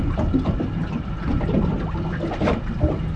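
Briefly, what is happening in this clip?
Water lapping and trickling against the hull of a small aluminium boat.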